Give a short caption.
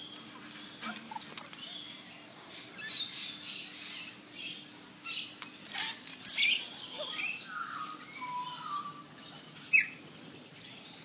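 Small birds chirping off and on, mixed with scattered light scratches and clicks.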